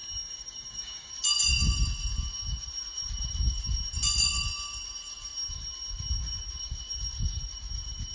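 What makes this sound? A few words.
bell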